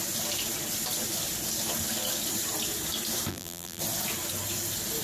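Kitchen faucet running steadily into a stainless steel sink while a plastic colander is rinsed under the stream. A single sharp knock comes about three and a half seconds in.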